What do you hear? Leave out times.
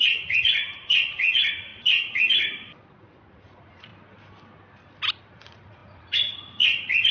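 Male common bulbul singing: short, loud chattering phrases.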